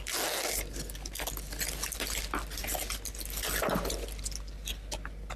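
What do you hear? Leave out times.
Clear plastic wrapping being torn and pulled off a small cardboard box, crinkling, with light taps and knocks as the box is handled.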